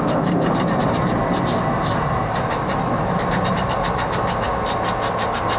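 Ratchet wrench clicking in quick, even runs as it backs out a loosened 18 mm bolt from the front strut's lower mount.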